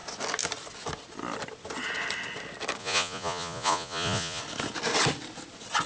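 Hands working open a taped cardboard box: fingers scraping, tapping and prying at the flaps and tape in a string of short, sharp clicks and scrapes, with a louder snap a little after four and a half seconds in.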